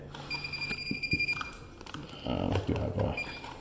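NAPCO iSecure wireless LCD keypad giving one steady, high-pitched beep about a second long as its reset key is pressed.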